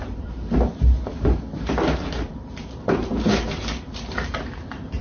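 Several knocks and rustles of packaged craft supplies being picked up and handled, most of them between about a half and three and a half seconds in.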